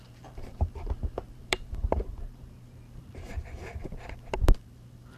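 Handling noise from the camera being touched and adjusted: scattered light taps, clicks and rustling, then one sharp knock about four and a half seconds in.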